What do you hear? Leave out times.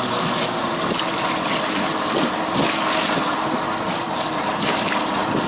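Car engine rising and falling in revs as the car drives slowly through deep puddles and mud, with tyres splashing and sloshing through the water and occasional knocks from the ruts.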